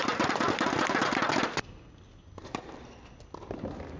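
Quick, dense clapping from a small group, cutting off abruptly about one and a half seconds in. It is followed by a few faint, isolated knocks.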